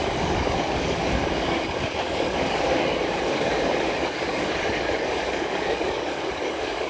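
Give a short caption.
A train running through the station without stopping.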